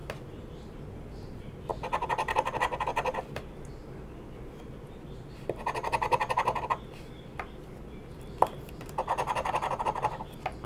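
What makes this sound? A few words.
scratch-off ticket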